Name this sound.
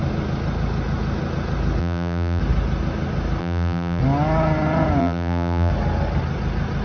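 cow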